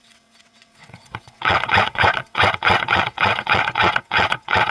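Airsoft rifle firing rapid bursts of shots, beginning about one and a half seconds in, with two short breaks between bursts.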